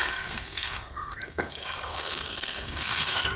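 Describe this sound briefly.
Painted-over tape being peeled off a painted steel beam: a crackly ripping hiss in several long pulls separated by short pauses.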